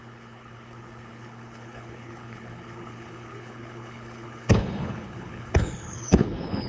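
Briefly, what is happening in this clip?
Aerial fireworks going off.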